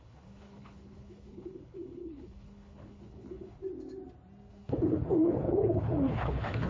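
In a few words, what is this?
pigeon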